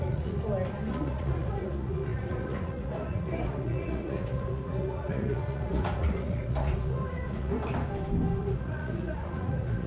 Treehouse restaurant Kaslo, BC, Canada - Treehouse Restaurant Kaslo BC
20 March 2014